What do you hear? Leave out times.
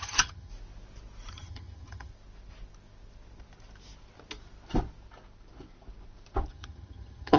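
A handful of separate sharp plastic clicks and taps as a Sharp MD-MS702 portable minidisc recorder is handled and its buttons pressed.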